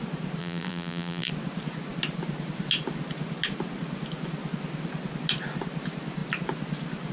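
Mouth clicks and lip smacks, about seven short sharp ones at uneven intervals, as a man works a mouthful of hot pepper powder around his tongue. A steady low hum runs underneath.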